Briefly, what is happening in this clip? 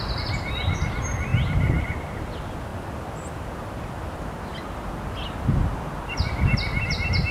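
Bohemian waxwings calling.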